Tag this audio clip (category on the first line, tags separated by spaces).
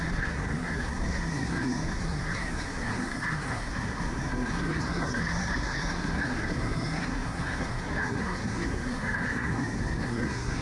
Soundscapes > Nature
raspberry-pi artistic-intervention field-recording weather-data phenological-recording data-to-sound alice-holt-forest nature modified-soundscape sound-installation Dendrophone natural-soundscape soundscape